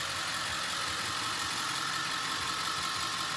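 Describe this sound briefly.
School bus engine idling steadily, heard from inside the bus.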